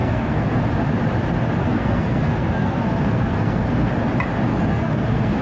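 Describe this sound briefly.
Steady drone of running plant-room machinery, overlaid with a few light metallic clinks of hand tools on a fitting.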